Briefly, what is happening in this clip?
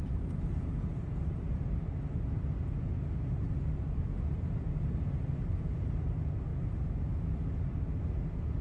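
Steady road and engine rumble heard from inside a car cabin driving at highway speed.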